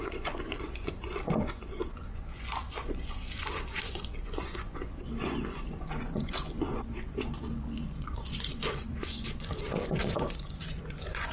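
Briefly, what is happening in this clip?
Eating a whole roast chicken: skin and meat torn apart by hand, bites and chewing, with irregular crunches and crackles from the crispy skin.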